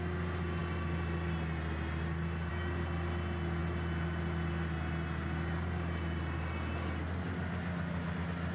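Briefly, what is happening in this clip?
Tractor diesel engine with a cut-down exhaust running steadily under load while pulling a mounted plough through the ground.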